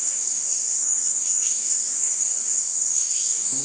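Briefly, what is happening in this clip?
A chorus of insects in a steady, high-pitched shrill.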